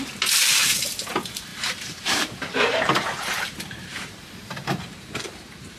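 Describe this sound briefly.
Water scooped and poured by hand from a plastic bucket to flush a toilet, heard as several separate splashing pours.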